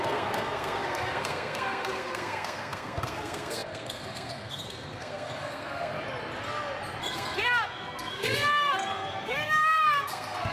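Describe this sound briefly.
Basketball being dribbled on a hardwood court.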